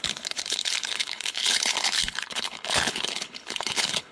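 Foil wrapper of a football trading card pack crinkling and crackling as it is handled and torn open by hand.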